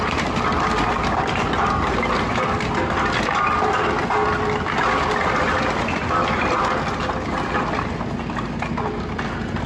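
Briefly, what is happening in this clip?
Telehandler diesel engine running while firewood logs clatter out of its tipped bucket into bulk bags hung on a three-bag loading frame.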